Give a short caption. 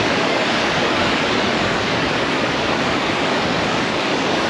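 Small ocean waves breaking and washing over shallow water, a steady rushing surf.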